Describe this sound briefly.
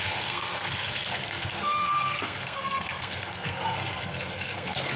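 Chopped onions and spice pastes sizzling and bubbling in oil and water in a non-stick wok, with a wooden spatula stirring and scraping against the pan.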